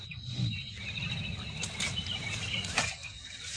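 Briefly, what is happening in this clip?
A ferret rustling and scrabbling through wet leaves and mud in irregular bursts, with short breaks, over a steady high-pitched tone in the background.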